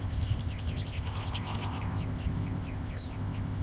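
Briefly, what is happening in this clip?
Songbirds chirping and trilling, over the steady low rumble of a distant approaching freight train that slowly grows louder.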